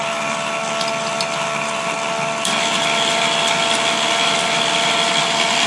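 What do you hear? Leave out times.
K'nex electric motors driving a plastic gear train of differentials and shafts, running with a steady whine and gear whir.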